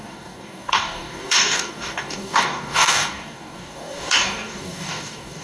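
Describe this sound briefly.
A series of about seven sharp clicks and knocks as a vacuum pump's power cable is handled and its plug pushed into a power strip.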